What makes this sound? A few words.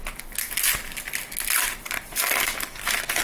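card pack wrapper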